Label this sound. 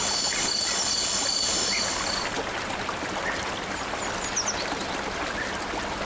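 insects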